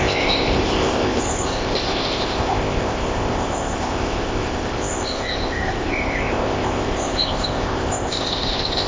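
Forest ambience: a steady soft rush of wind with scattered short bird chirps and whistles, and a longer buzzy bird call near the end.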